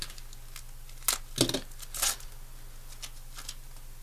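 Foil wrapper of a Topps Chrome Update Series trading-card pack being torn open by hand, crinkling in a quick run of sharp rips, the loudest about one and a half seconds in.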